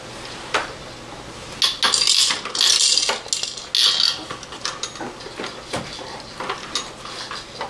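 Hard plastic toys on a baby's activity center clacking and rattling as the baby bats and turns them. There is a dense run of clattering from about one and a half to four seconds in, then scattered light clicks.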